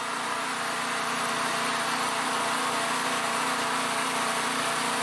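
Small portable generator engine running steadily.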